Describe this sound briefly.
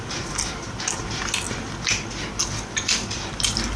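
A person chewing food close to the microphone.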